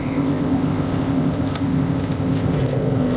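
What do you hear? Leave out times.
Steady low engine hum at a constant pitch.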